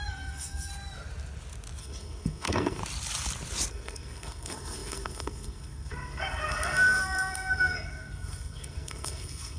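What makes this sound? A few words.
rooster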